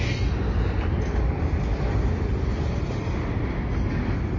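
A string of double-stack container cars rolling past on the rails: a steady low rumble with a high hiss over it that fades out near the end.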